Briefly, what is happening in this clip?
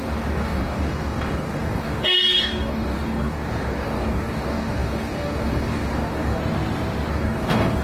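Concrete mixer truck and trailer concrete pump running with a steady low drone.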